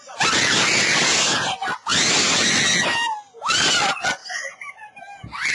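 Young people screaming in disgust: two loud screams of about a second each, then shorter shrieks.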